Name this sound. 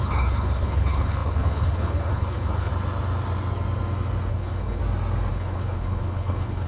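diesel locomotive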